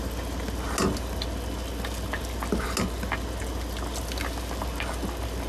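A ladle scooping hot broth and pouring it over eggs cooking in a pot of soup: faint splashing, with light clicks of the ladle against the pot, the two loudest about a second in and two seconds later.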